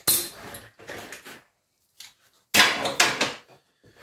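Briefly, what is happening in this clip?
Metal hand tools clinking, clattering and scraping in short irregular bursts, with silent gaps between.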